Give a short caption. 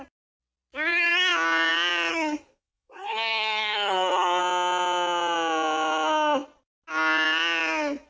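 Cats yowling in a fight.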